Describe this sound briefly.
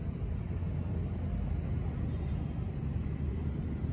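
City street traffic of motorbikes and cars, a steady rumble with no single vehicle standing out.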